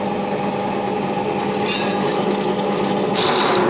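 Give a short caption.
Bench drill press running with a steady hum.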